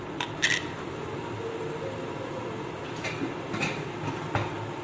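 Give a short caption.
Sweet potato slices frying in oil in a pan on a gas stove: a steady rumbling hiss, with a handful of short sharp pops scattered through.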